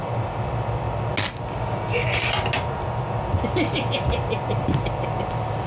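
A cheap mains LED lamp, overdriven from a variac at about 600–650 volts, fails with one sharp, loud pop about a second in as it shorts out, followed by a brief crackle and a scatter of small clicks. A steady low hum from the variac runs underneath.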